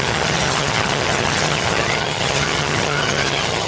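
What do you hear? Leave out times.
Walt Disney World Mark VI monorail running along its concrete beamway: a steady rushing hiss with a faint low hum.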